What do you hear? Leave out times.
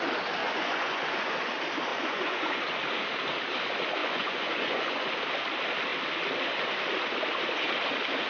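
Shallow rocky stream rushing and gurgling over boulders, a steady even rush.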